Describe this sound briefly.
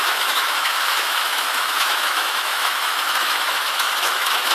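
Steady rain falling, an even hiss that holds at one level throughout.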